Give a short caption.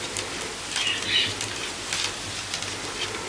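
Soft, irregular clicks of a pair of 3 mm metal knitting needles, with light rustling of yarn as stitches are knitted.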